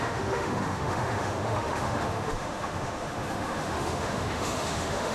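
Steady, dense background noise of a busy market food stall, a continuous rumble and bustle with faint voices mixed in.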